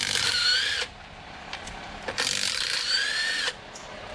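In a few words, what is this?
power tool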